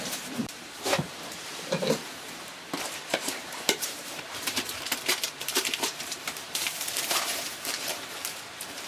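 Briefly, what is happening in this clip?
Dry straw rustling and crackling, a dense run of small snaps and crinkles, as it is handled and layered across itself in a lauter tub to form the straw filter bed for the mash.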